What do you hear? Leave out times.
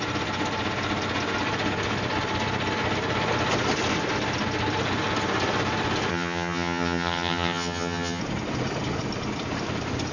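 Fishing boat's engine running steadily, a continuous mechanical clatter.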